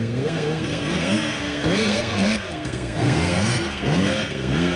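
Enduro dirt bike engines revving hard as the bikes climb a steep hill, the pitch rising and falling again and again as the riders work the throttle, with more than one engine heard at once.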